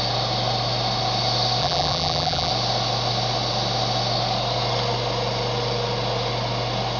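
Steady hum and fan noise of a hobby spray booth, with the scratchy hiss of a green scouring pad rubbed over a painted panel, which stops about five seconds in.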